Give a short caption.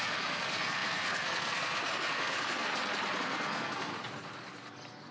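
A motor vehicle's engine running, loud and steady with a fast rattling pulse.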